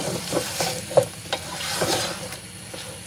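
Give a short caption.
Beef pieces frying in oil and butter with ginger-garlic paste, sizzling steadily.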